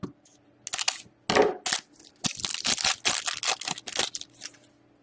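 Foil wrapper of a Panini Titanium hockey card pack crinkling and tearing as it is ripped open by hand, a quick run of sharp crackles that stops about four and a half seconds in.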